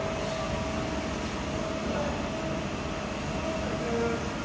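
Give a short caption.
Steady machine hum with a whine from a robot arm tending a Mazak Quick Turn 350MY CNC lathe.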